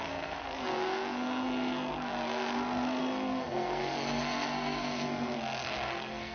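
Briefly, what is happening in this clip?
Old pickup truck doing donuts and a burnout: its engine held at high revs that keep rising and falling, over the rear tyres squealing as they spin on the pavement.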